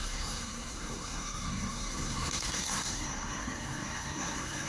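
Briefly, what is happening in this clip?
Taff Vale Railway No.85, an 0-6-2T steam tank locomotive, approaching with its coaches, the rumble of wheels on the rails growing steadily louder as it draws alongside.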